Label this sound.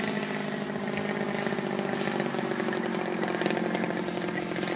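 model airplane engine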